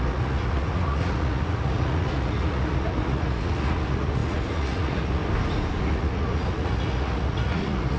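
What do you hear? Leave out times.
Moving passenger train running along the track: a loud, steady rumble of wheels on rails with rushing noise, and a few sharper clacks over rail joints.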